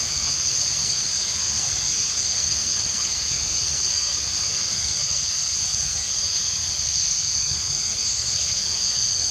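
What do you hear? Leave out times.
Steady high-pitched drone of insects in the trees, with a low rumble underneath.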